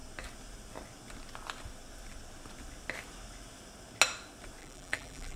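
A mixing utensil clicking and knocking against a glass bowl as it stirs stiff, floury biscuit dough. There are a handful of scattered taps, the sharpest about four seconds in.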